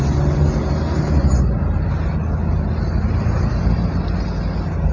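Steady low rumble of a car's engine and tyres while it is driving along a paved road in traffic.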